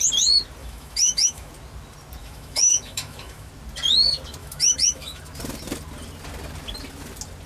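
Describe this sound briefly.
Caged canaries fluttering their wings.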